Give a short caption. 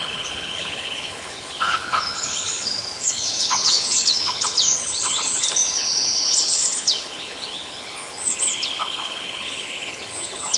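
Several small birds chirping and calling, with short high chirps, quick falling notes and buzzy trills following one another almost without pause.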